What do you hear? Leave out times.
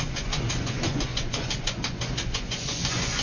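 A train running, heard from the driver's cab.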